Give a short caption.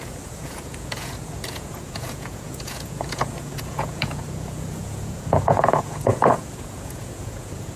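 Scattered sharp clicks and knocks as a stick rakes and prods through charcoal embers and roasted cashew nuts, coming singly or in small quick clusters.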